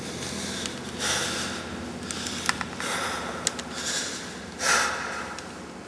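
Four heavy, noisy breaths over a low steady rumble, with two sharp clicks near the middle.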